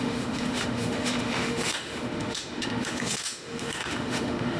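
Sharp metallic clicks and clacks from an AR-15-style rifle being handled, several at irregular intervals with the loudest in the second half, over a faint steady hum.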